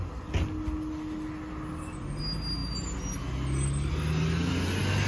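MAZ-203 city bus closing its doors with a few knocks, then its engine rising in pitch as the bus pulls away from the stop, loudest near the end as the rear of the bus passes.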